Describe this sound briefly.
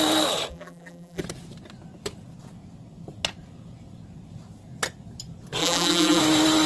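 Electric grinder grinding coriander seeds, running steadily with a constant hum.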